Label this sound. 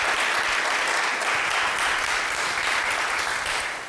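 audience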